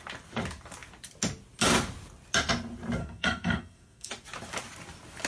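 Ball peen hammer striking a grommet kit's hole punch on a wood block to cut a hole through a plastic tarp: one hard blow about one and a half seconds in, then a few lighter knocks. Plastic tarp rustling near the end.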